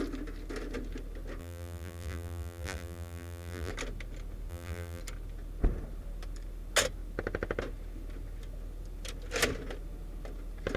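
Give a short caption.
Metallic clatter and sharp clicks of a belt of linked 40 mm grenades being handled and loaded into an MK-19 automatic grenade launcher, over the steady hum of the armoured vehicle's idling engine.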